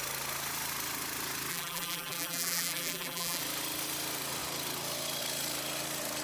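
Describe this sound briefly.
A small engine running steadily at a constant speed, with no revving.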